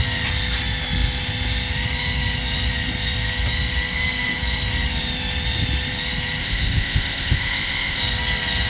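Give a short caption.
Electric fishing reel winding in a hooked fish, its motor whining with a pitch that slowly wavers up and down as the load on the bent rod changes, over a low rumble.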